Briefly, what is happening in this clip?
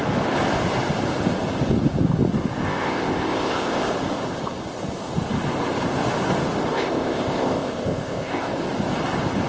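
Ocean surf washing onto a sandy beach, swelling and easing in slow waves, with wind buffeting the microphone.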